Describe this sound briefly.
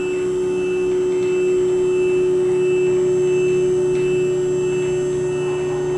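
Stepper motors of a CNC mill humming steadily as all three axes make a test move.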